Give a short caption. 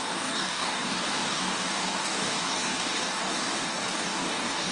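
Fire engines' diesel engines running steadily in the street, a constant even noise with no siren.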